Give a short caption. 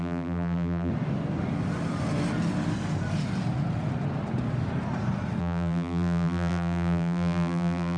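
Engines of a pack of banger racing cars running hard as they race round the oval: a loud, steady din.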